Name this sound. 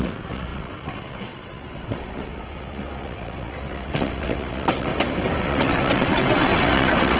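diesel locomotive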